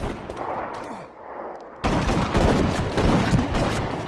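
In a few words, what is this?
gunfire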